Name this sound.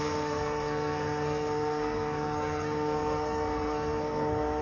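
motor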